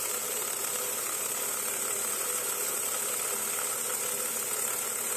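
Lapidary saw's spinning blade cutting into a quartz crystal: a steady grinding with a strong high hiss over the machine's even hum.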